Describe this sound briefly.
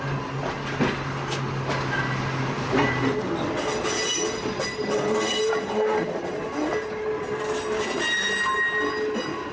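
1922 steeple-cab electric locomotive rolling slowly closer, its wheels clicking over rail joints.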